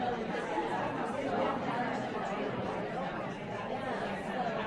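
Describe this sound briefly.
Many people talking at once in pairs in a large room, a steady hubbub of overlapping conversations.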